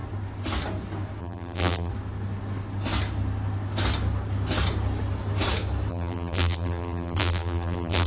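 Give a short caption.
Samosa-forming machine running.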